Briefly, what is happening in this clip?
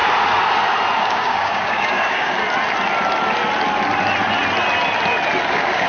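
Stadium crowd cheering and applauding a home goal, a steady mass of voices and clapping.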